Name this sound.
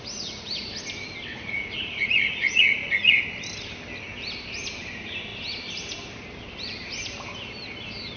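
bird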